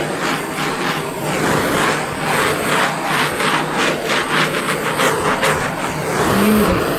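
Handheld butane torch flame hissing steadily over wet acrylic pouring paint, with a fluttering pulse several times a second; it cuts off suddenly at the end as the torch is shut off.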